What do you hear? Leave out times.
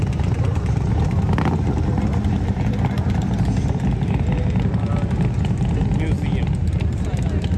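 Group of large touring motorcycles and trikes rolling slowly past at parade pace, their engines making a continuous deep rumble.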